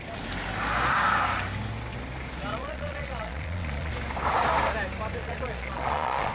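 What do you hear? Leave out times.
A car engine running steadily.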